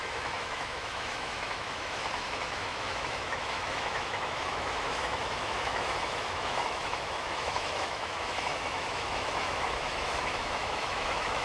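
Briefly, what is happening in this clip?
A JR Freight EH500 electric locomotive hauling a freight train past at speed.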